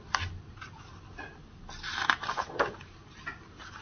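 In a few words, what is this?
paper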